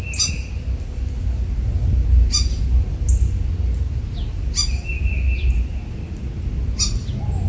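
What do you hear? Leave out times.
Songbirds singing.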